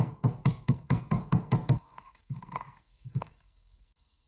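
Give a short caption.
Whole almonds being pounded with a wooden pestle in a ceramic bowl.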